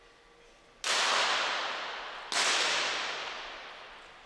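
Two .22 rimfire free-pistol shots, about a second and a half apart, each a sharp crack that rings out and fades slowly in the range's echo.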